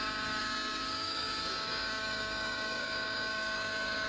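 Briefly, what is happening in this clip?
Nitro glow-engine radio-controlled model helicopter running at a steady high-pitched whine with its rotors turning.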